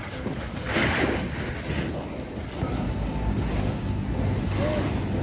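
Wind rumbling on the microphone, with a few louder swishing rushes from a long sheet of artificial turf being hauled across the field by hand, the loudest about half a second in.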